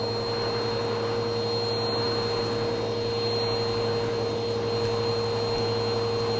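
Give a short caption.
Vacuum cleaner running steadily as a bristle brush attachment on its hose is worked over carpet. The motor gives an even hum and whine, with no change in pitch.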